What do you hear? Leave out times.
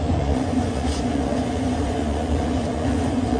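Residential hot-water heating boiler and its circulator pump running: a steady low hum and rumble.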